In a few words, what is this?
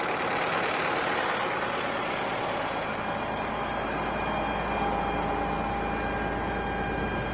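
truck engine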